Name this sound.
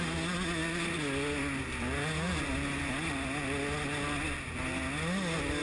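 dirt bike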